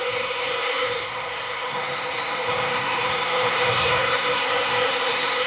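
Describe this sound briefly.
Table-mounted router running at speed with a steady high whine while its bearing-guided bit trims the edge of a small wooden disc.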